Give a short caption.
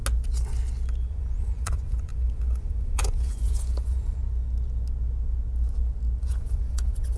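A few small sharp clicks and taps from gloved hands working the display cable connector inside an opened MacBook Pro, scattered irregularly over a steady low hum.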